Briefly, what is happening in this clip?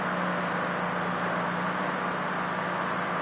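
Steady whoosh and low hum of the dyno's cooling fan, with a few light knocks as the car is strapped down.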